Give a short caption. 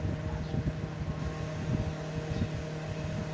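Palak qeema simmering in a pot, with irregular low plops from its bubbles, over a steady hum.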